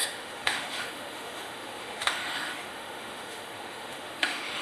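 A ladle knocking and scraping in a cooking pot as cooked dal is stirred into a simmering curry: four clanks, each trailing off in a short scrape.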